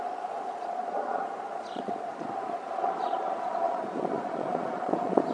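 Airbus A320-family airliner's fuel overpressure protector (FOPP) cavities whistling as it flies overhead: a steady high whistle that sags slightly in pitch near the end, over the rush of its jet engines.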